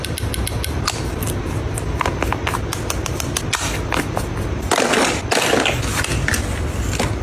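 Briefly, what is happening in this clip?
Hands handling skincare packaging: scattered sharp clicks, taps and crinkles from small glass bottles, paper and cardboard boxes.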